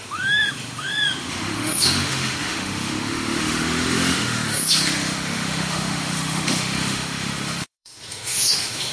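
A motor runs steadily underneath, with two short rising-and-falling calls about half a second in and several sharp, high chirps that fall in pitch. The sound cuts out abruptly for a moment near the end.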